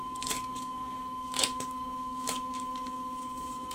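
Anycubic Wash & Cure station running its curing cycle: a steady high whine from the rotating turntable, with a few faint clicks about a second apart.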